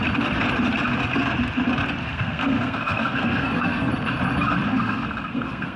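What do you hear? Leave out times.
Horse-drawn four-wheeled marathon carriage rolling and rattling over soft arena footing behind a trotting pony, with hoofbeats.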